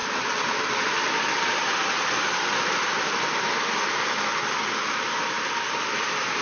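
Lionel 736 O-gauge steam locomotive running with a long, heavy train: a steady, even hiss and whir of its motor and wheels on the track, with no clear beat.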